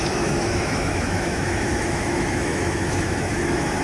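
Diesel engine of a large crawler crane running steadily, a constant low hum.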